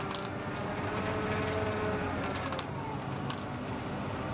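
Sany rotary bore-pile drilling rig running, its engine and hydraulic drive giving a steady whine while the telescopic kelly bar is hoisted out of the bore. A few metallic clicks come a little past halfway.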